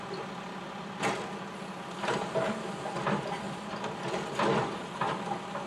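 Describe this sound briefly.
Automated side-loader garbage truck: the diesel engine runs steadily under a series of sharp metal clanks and knocks.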